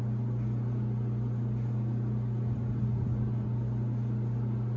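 Frigidaire FFLG3911QW0 stackable gas dryer running, its drum motor giving a steady low hum, with no click from the gas valve solenoid. The dryer is not heating, which the owner takes for an open thermal high limit switch keeping the gas valve shut.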